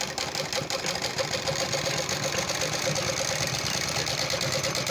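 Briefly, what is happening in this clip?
Sewing machine stitching through fabric in two long, steady runs.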